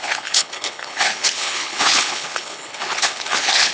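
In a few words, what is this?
tree branches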